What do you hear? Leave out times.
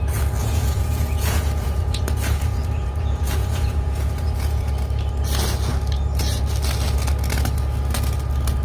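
Ferro rod struck repeatedly with a knife to throw sparks into small piles of wood shavings, in clusters of short rasping scrapes, over a steady low hum.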